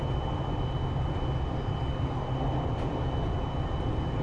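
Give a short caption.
Running sound of a JR East E721 series electric train heard from inside the car: a steady rumble of wheels on rail, a faint steady high tone, and a few brief clacks over rail joints.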